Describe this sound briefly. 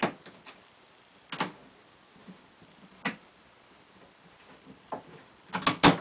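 Sharp knocks and clacks of a metal pinball side rail being handled and set against the wooden cabinet.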